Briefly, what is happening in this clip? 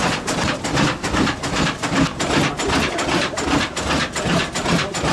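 1903 De La Vergne 125 HP single-cylinder, four-cycle open-crankcase oil engine (20,175 cubic inches) running steadily.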